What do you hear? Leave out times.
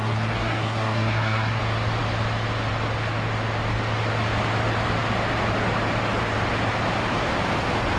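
Steady rushing noise of ocean surf and wind, with a constant low hum underneath.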